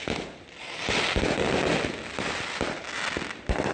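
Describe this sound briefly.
Aerial fireworks going off in quick succession.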